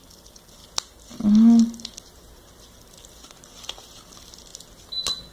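Light clicks and rustles of a small plastic packet being handled while it is opened to pour out, with a short hummed vocal sound from the person about one and a half seconds in.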